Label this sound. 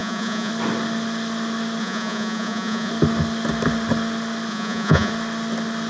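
keyboard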